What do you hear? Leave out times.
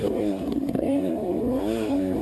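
Yamaha YZ250 single-cylinder two-stroke motocross bike engine, heard from on the bike, revving up and falling off again and again as the rider works the throttle and gears, with wind noise on the microphone.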